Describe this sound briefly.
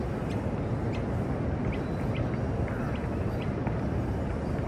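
Steady low outdoor city rumble, with scattered short bird chirps.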